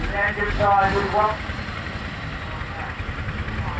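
An engine idling with a steady low throb. A man's voice talks over it for the first second and a half.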